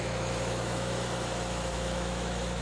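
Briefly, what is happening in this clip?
Miller Bobcat engine-driven welder/generator with its Onan Performer 16 gasoline engine running at a steady speed, growing steadily fainter as the listener walks away from it.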